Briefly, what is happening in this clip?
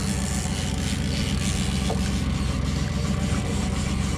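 Small outboard motor running steadily at slow trolling speed, with an even hiss over it.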